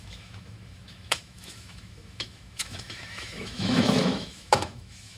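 A man getting up from an office chair: a brief rustle of movement about four seconds in, with a few scattered small clicks and knocks.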